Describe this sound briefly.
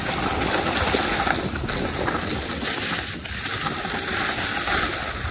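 Wind rushing over the microphone while skiing downhill, with the hiss and scrape of skis sliding on groomed snow; the rush swells and eases unevenly.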